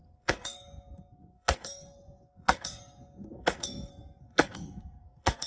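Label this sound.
pistol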